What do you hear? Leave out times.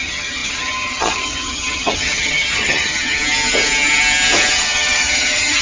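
Electric shaver running with a steady buzz, a few faint ticks along the way.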